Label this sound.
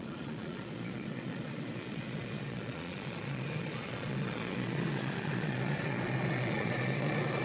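freight train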